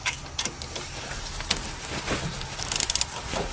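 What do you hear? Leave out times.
Hand ratchet clicking in irregular runs of sharp metallic clicks as a rusty rear wheel bearing hub bolt is backed out a little at a time.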